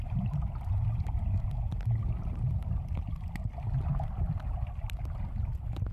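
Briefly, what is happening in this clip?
Underwater sound picked up by a submerged camera: a muffled low rumble of water moving around the housing, with scattered sharp clicks and crackles.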